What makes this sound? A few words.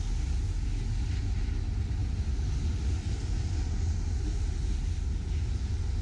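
freight train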